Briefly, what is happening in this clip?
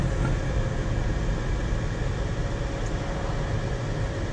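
Steady engine and road noise inside the cabin of a moving car.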